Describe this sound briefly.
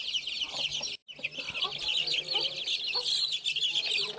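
A flock of young chicks cheeping non-stop, many high-pitched peeps overlapping at once.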